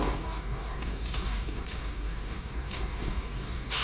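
A person chewing food, with scattered wet mouth clicks and lip smacks and a louder smack about four seconds in.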